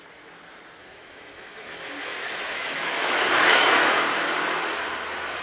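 A car passing close by in a narrow street: its sound swells from about one and a half seconds in, is loudest about three and a half seconds in, then fades away.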